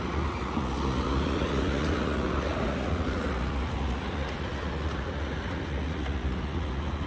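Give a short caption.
Straight-piped Cummins ISX inline-six diesel of an International ProStar semi truck running with a low, steady rumble, with wind on the microphone.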